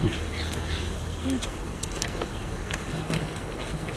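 A few short falling bird chirps over a quiet open-air background, with scattered light clicks and crinkles of butter paper being handled in a large cake tin.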